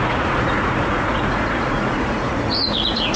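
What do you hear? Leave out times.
Small songbirds singing in four short bursts of high chirps over the low rolling noise of a passenger train of Intercity coaches running round a curve.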